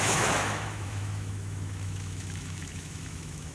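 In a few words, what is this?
sea waves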